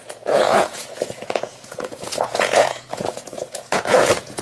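Clear vinyl makeup bag crinkling and rustling as it is handled, in three short bursts with small clicks between.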